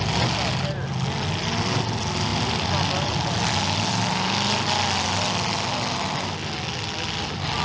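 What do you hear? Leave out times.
Demolition derby cars' engines running and revving in a dirt arena, their pitch rising and falling again and again, with voices in the background.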